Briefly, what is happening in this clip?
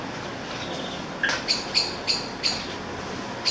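Spotted flycatcher calling.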